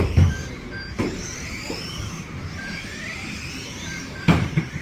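Motors of radio-controlled model stock cars whining, rising and falling in pitch as the cars speed up and slow down round the oval. Several sharp knocks of impacts cut in, the loudest about four and a half seconds in.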